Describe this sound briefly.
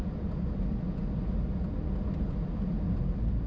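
Car interior noise.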